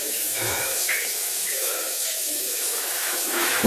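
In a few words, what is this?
knock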